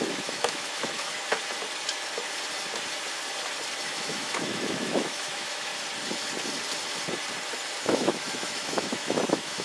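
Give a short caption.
Steady mechanical hum, with frequent sharp clicks, clanks and knocks of hand work on the car.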